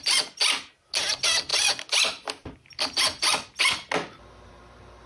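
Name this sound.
impact driver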